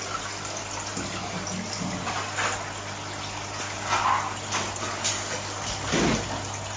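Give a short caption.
Aquarium filter running: a steady low hum with water trickling and splashing into the tank.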